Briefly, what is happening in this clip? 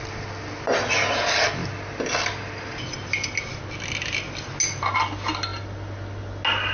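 Stainless-steel pots, a pan and metal tongs clinking and knocking as beef shanks are handled and moved about in a pot on a cooktop. The knocks are scattered.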